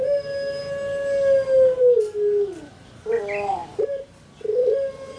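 Ringneck dove (puter) giving its long drawn-out 'pelung' coo: a long held note that falls in pitch at its end, a quick cluster of short notes about halfway through, then another long held note starting near the end.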